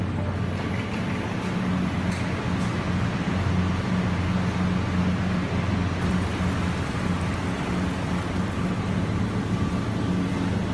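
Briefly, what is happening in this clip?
Rubber sheet cooling machine running with a steady mechanical hum. A few short knocks come through it.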